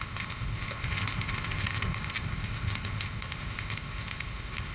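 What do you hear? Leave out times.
Rain striking the camera housing in irregular sharp ticks, over the low steady rumble of a motorcycle riding through rain on a wet street.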